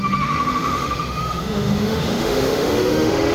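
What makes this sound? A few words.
drag race cars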